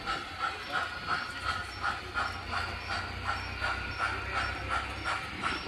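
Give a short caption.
Model O-gauge steam locomotive running on three-rail track: its sound system plays a steady quick chuffing beat over a low rumble from the motor and wheels.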